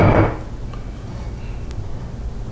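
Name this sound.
glass jug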